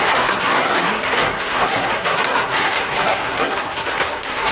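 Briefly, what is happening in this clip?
Steady rain with many close drops tapping and pattering, and pigeons cooing over it.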